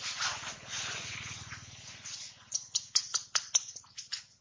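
Dry leaf litter rustling as macaques move over it, then a quick run of sharp crackles and crunches in the second half.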